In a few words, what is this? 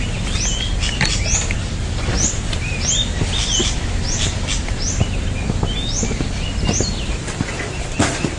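birds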